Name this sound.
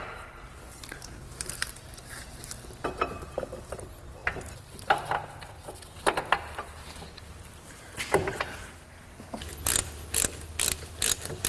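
ratchet wrench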